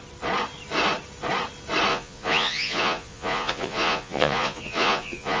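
Hand saw cutting through a wooden plank, rasping back and forth in even strokes about twice a second. A brief rising tone sounds about halfway through.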